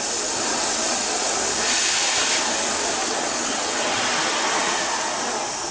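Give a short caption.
LNER B12 steam locomotive standing with a steady hiss of steam.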